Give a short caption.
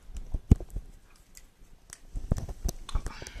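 Close handling noise: irregular clicks, knocks and rubbing as a phone and its USB cable are handled beside a laptop microphone.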